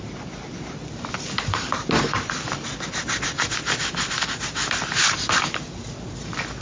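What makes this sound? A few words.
pencil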